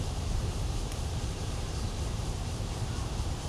淡水區, New Taipei City, Taiwan - in the woods
motorcycle, Traffic Sound, MRT trains through, Bicycle sound, In the next MRT track
Zoom H2n MS+XY +Spatial Audio
Tamsui District, New Taipei City, Taiwan, 25 August 2016